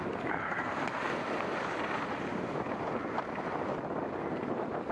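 Skis sliding and scraping over packed snow on a downhill run, with wind buffeting the microphone in a steady rush. Two sharp clicks stand out, about a second in and again past three seconds.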